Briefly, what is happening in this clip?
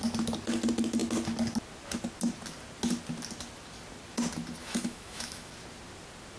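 Typing on the iMac's low-profile Magic Keyboard: irregular runs of quick key clicks with short pauses between them.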